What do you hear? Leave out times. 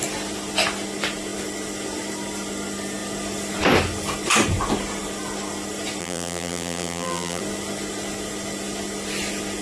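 Steady electrical hum around an idle industrial sewing machine, with a few knocks and bumps as a fabric blazer piece is handled on the machine table.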